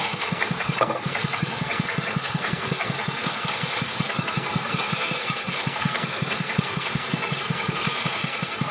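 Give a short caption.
Band saw running with a fast, steady throb from its drive, cutting timber; the high hissing cutting noise swells each time a piece is pushed through the blade to cut a drip groove in a chair part.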